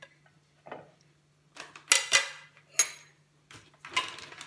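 Plate and bowl clinking a few times as boiled cauliflower florets are tipped from a plate into a bowl. The sharpest clinks come about two to three seconds in, with one more near the end.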